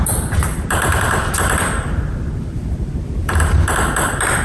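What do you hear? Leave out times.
Table tennis ball hitting rackets and bouncing on the table in a rally, a quick run of sharp clicks echoing in a large hall.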